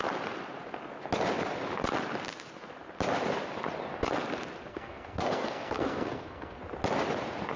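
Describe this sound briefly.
Small Lesli 'Gold' consumer firework battery firing.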